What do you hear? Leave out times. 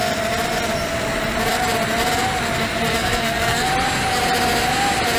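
Brushless motors and propellers of a ZMR FPV quadcopter whining in flight, the pitch wavering up and down with throttle, with wind rush on the onboard camera's microphone.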